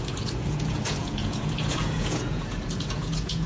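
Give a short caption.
A puppy gnawing frozen raw chicken bones.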